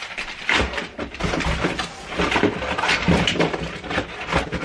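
Hands rummaging through a box of packaged soft-plastic fishing lures: plastic packets rustling, with scattered clicks and a few dull knocks.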